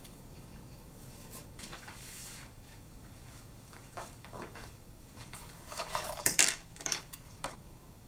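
Hands handling small plastic pieces, such as cable holders: scattered light clicks and rustles starting about four seconds in, with a cluster of sharper clacks a little past the middle, over a quiet room hum.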